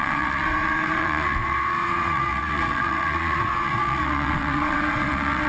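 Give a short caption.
Suzuki GSX-R sport bike's inline-four engine pulling along on the road, heard from on the bike. The engine note rises and falls with the throttle.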